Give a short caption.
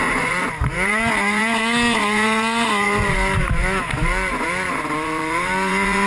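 Turbocharged Arctic Cat M1000 snowmobile's two-stroke engine under load in deep powder.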